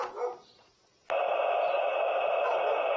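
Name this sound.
dog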